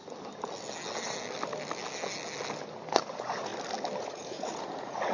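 Spinning reel being cranked steadily to bring in a hooked smallmouth bass, over the steady rush of a shallow stream, with one sharp click about three seconds in.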